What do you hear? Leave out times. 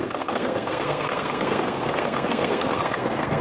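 Skateboard wheels rolling over street pavement, with repeated sharp clacks of the board popping, landing and slapping down.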